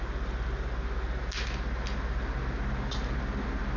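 Steady low mechanical hum, like an air conditioner or distant traffic, with three short light clicks or tinkles about one and a half, two and three seconds in, plausibly from the cat's feather wand toy and its small bell being moved.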